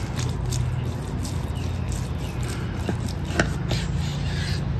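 A chef's knife slicing through a bacon-wrapped, sauce-glazed meatloaf, with faint crackling from the crisp bacon crust and a few light clicks as the blade meets the wooden cutting board, the sharpest about three and a half seconds in. A low steady hum lies underneath.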